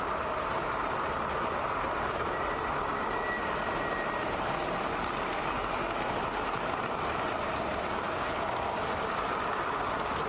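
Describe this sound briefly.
Model subway train running steadily along the layout track, its motor and wheels on the rails making a continuous loud rolling noise close to the microphone.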